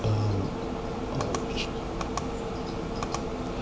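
Scattered, irregular clicks of computer keys, about eight in all, over a faint steady hum, with a short low hum just after the start.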